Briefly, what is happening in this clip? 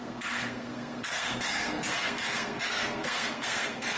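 Compressed air from a blow nozzle hissing in bursts as dust is blown out of a 3/4-inch hole drilled in concrete for an epoxy anchor. There are a few longer blasts first.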